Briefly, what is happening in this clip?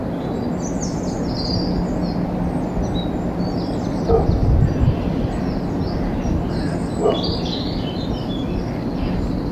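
Small birds chirping and singing now and then over a steady low hum and general outdoor background noise, with a few brief louder calls or knocks.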